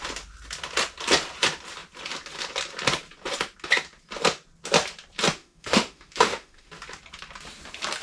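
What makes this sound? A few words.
plastic bag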